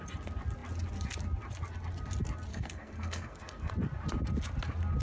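Two small dogs walking on leashes over asphalt: scattered light clicks and taps of claws and jingling collar tags, with footsteps, over a steady low rumble on the phone's microphone.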